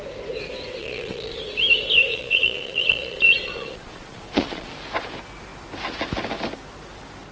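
Chickadee giving high, twittering chirps for about four seconds, then rustling scratches twice near the end.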